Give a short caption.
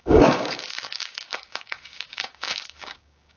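Clothing and packaging handled up close: a loud rip like a Velcro pocket flap pulled open.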